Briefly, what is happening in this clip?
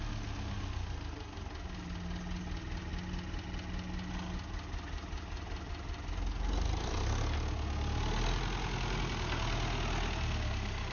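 Renault 651 tractor's diesel engine running under work, its note rising and falling, with scattered knocks and clatters over it.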